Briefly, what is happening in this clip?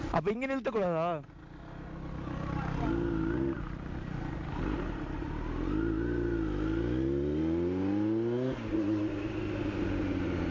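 Motorcycle engine running at low riding speed.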